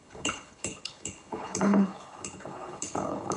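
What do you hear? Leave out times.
A spoon stirring hot water and jelly in a glass mixing bowl, clinking against the glass again and again at an uneven pace, to dissolve the jelly.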